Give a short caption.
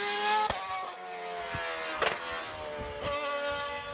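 A formula-style single-seater racing car's engine at full racing revs.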